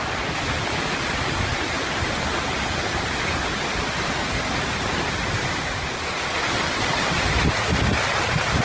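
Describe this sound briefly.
Water-wall fountain: a sheet of water falling from a ledge into a shallow basin, a steady splashing rush.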